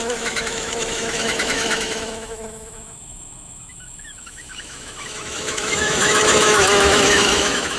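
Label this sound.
fly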